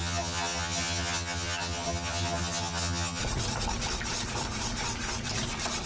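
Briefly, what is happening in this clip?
A whisk scraping rapidly round the inside of a saucepan of hot flour-thickened gravy, in fast, steady strokes, beating out the flour lumps.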